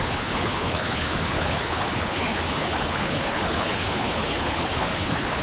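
Steady rushing of a waterfall, water pouring over limestone into pools: an even, unbroken hiss.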